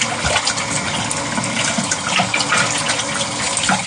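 Bathroom sink tap running with hands being rinsed under the stream, splashing unevenly, then the water is turned off near the end.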